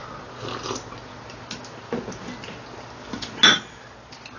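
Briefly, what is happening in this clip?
Chopsticks and a spoon clicking and clinking against ceramic bowls and a pan during a meal, scattered irregular taps with short bursts of eating noise between them.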